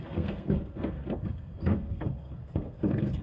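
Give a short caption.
Close-up eating sounds: a person chewing and crunching food, with irregular sharp clicks and knocks.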